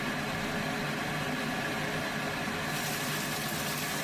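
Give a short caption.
Chicken, lotus root and bell peppers sizzling and steaming in a frying pan on an induction hob, over the hob's steady hum.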